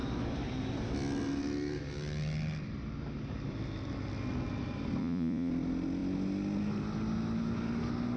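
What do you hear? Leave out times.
Four-stroke motocross bike engine revving hard under acceleration, heard from on board the bike. Its pitch climbs and drops back several times as it shifts up through the gears, over steady wind and road rush.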